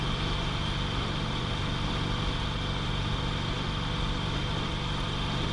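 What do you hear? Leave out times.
2008 Harley-Davidson Sportster 883's air-cooled V-twin engine running at a steady cruise in fifth gear, with wind rushing over the microphone.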